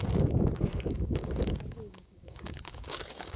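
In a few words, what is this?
handling noise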